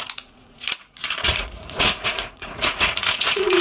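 Cellophane shrink-wrap being picked at and torn off a cardboard box: a few small clicks of fingers on the plastic, then from about a second in a run of loud crinkling and crackling, with a short falling squeak near the end.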